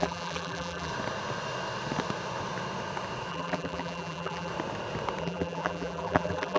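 Steady noise of an Embraer regional jet running on the ground at low power, with a thin high whine held at one pitch and scattered short clicks.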